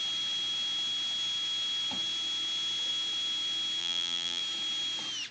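Cordless drill running at a steady high whine while drilling a rivet hole in a light bar's wind diffuser. It is released about five and a half seconds in, and its pitch drops as the motor spins down.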